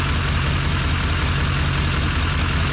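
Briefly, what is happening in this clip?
GMC pickup's turbo-diesel engine firing up.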